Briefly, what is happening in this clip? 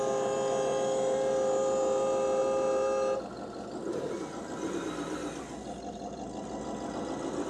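Truck engine running, with two long blasts of a multi-tone air horn.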